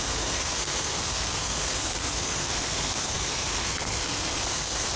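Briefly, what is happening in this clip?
Steady hiss of light rain falling, with faint scattered ticks of drops.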